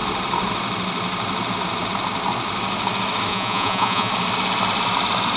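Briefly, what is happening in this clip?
Electric motor test rig running: a steady hum with hiss, growing slightly louder as the supply frequency is raised and the induction motor speeds up.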